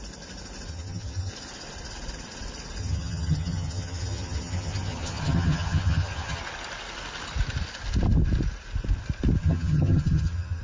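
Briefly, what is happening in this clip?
Accucraft Victory live-steam tank locomotive in 1/32 scale running under load, a steady hiss of steam with a rapid, fast-pulsing exhaust beat.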